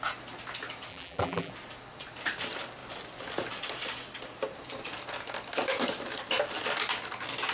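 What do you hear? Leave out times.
Unpacking noise from a polystyrene foam packaging tray and cardboard inserts being handled: foam rubbing and knocking, with quick clicks and rustles.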